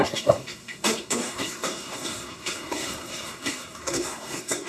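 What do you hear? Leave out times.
Dishes and metal utensils clinking and knocking against each other in irregular short strokes, as in kitchen work.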